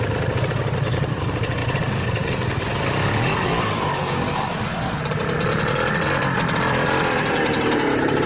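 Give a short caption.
Classic two-stroke trial motorcycles running at low speed, the engine note rising and falling as the throttle is blipped through the section.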